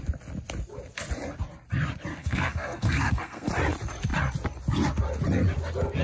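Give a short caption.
Irish wolfhound digging in dry dirt with its front paws and its nose down in the hole: irregular scraping and sniffing, mixed with low dog vocal sounds.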